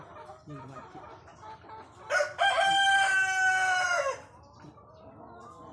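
A broiler breeder rooster crows once, a single loud call of about two seconds starting about two seconds in, held on one pitch and dropping off at the end.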